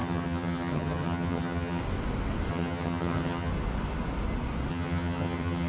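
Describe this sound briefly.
Steady city street traffic: a continuous low rumble of passing vehicles.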